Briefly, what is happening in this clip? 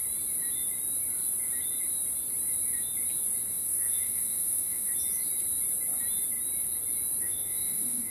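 Evening chorus of crickets and other night insects: a steady high-pitched shrill, with fainter, evenly repeated chirps at lower pitches.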